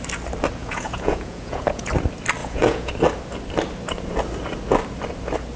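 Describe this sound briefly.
A person chewing crispy fried pork hock, with an irregular run of crunches and crackles as the crisp skin breaks between the teeth.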